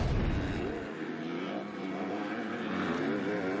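A loud whoosh with a deep rumble in the first second, the broadcast's transition effect, then 250cc four-stroke MX2 motocross bike engines revving up and down as the bikes race through a corner.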